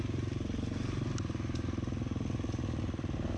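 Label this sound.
dirt bike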